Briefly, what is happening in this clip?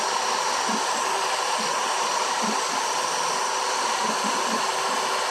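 Router motor on a homebuilt CNC machine running steadily at high speed while its bit cuts letters and a heart shape into a plywood plaque, with short irregular low pulses under the steady whine.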